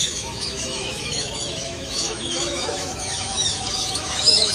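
Many caged small birds chirping and squawking at once, a constant din of short high calls, with people talking faintly underneath.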